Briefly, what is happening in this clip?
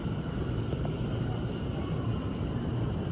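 Electric commuter train at a station platform.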